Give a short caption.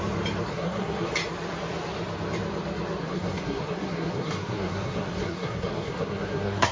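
Tyre-shop machinery running with a steady motor hum while a tyre is worked onto a wheel on a tyre changer. The hum grows slowly louder, and a few sharp metal clicks come through it.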